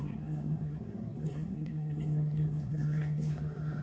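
A fork prodding and picking through takeaway food on a plate: a few faint clicks and soft, squishy sounds over a steady low hum.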